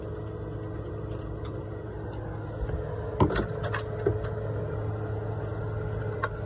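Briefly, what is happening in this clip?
A steady low mechanical hum, like a motor running nearby, under a few sharp metal clicks and knocks from a ratchet and socket working on the spark plugs.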